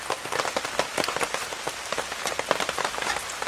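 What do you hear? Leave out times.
Steady rain drumming on a pop-up canopy overhead, many separate drops ticking over a constant hiss.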